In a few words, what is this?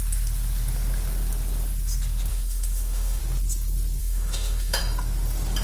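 frying oil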